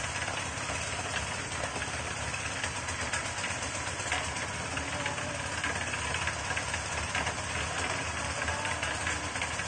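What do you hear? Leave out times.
Engine-driven portable drum concrete mixer running steadily, its small engine going at a constant speed without a break.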